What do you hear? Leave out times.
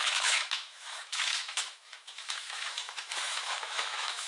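Cardboard box being opened and unpacked by hand: its flaps and contents rustle and crinkle, with many sharp clicks and scrapes.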